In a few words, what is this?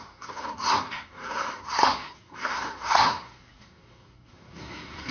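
floor scraper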